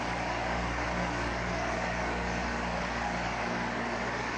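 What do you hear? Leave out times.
Corn flakes production line machinery running: a loud, steady mechanical din of motors and conveyors with an even low hum.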